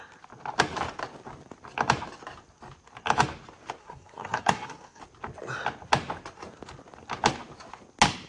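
Hand pop-rivet gun being squeezed on a rivet in a corrugated metal wall panel. It gives sharp metallic clacks at an even pace, about one every second and a quarter, and the last clack near the end is the loudest.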